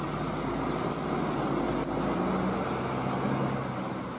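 Diesel engine of a large coach bus approaching and running steadily, with road noise beneath it. The sound dips slightly near the end.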